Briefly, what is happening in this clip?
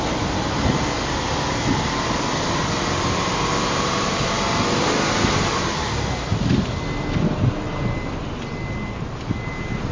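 Exhaust note of a Subaru Legacy B4 2.0i's naturally aspirated 2.0-litre flat-four (boxer) engine, heard at the tailpipe, running steadily with a low rumble.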